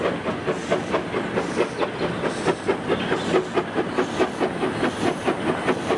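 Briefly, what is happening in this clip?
Steam locomotive pulling away.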